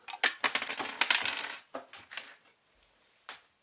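Hard plastic clattering and clicking as the top cover of a Xiaomi Mi robot vacuum is lifted off the body and set down: a dense burst of sharp clicks for about a second and a half, then a couple of lone clicks.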